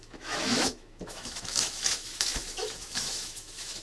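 Cardboard box being handled on a table, its surfaces rubbing and sliding against each other. A louder scraping swish comes about half a second in, followed by lighter rubs and a short knock.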